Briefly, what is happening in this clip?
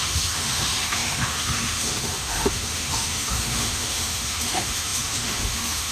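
Bacon sizzling steadily in a frying pan, with a few sharp taps of a kitchen knife on a cutting board as a green bell pepper is sliced.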